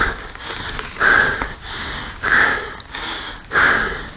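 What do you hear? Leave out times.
A mountain biker breathing hard while climbing on the bike.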